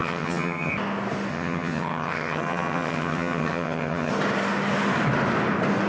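Ice hockey game noise: skates scraping and carving on the rink ice under a steady hum. A brief high tone sounds about half a second in.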